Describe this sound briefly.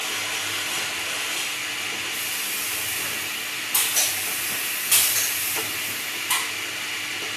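Milling machine spindle running while a small engraving cutter cuts lettering into a black-coated metal plate: a steady hiss with a faint hum.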